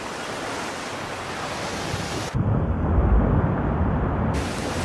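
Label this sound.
water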